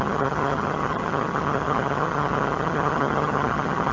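Steady background noise, a low hum with hiss, holding at an even level with no speech.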